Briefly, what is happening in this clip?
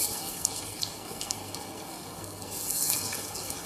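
Bread rolls stuffed with potato deep-frying in hot oil in a kadhai.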